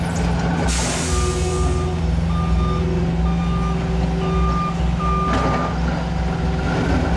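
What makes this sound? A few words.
backup alarm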